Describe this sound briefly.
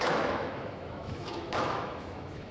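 Squash ball being struck by racquets and hitting the court walls during a rally.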